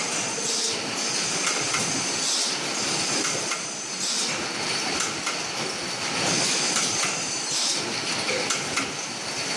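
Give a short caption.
Automatic bottle-packing machine running: pusher arms and chain conveyors clatter with repeated sharp knocks over a steady hiss.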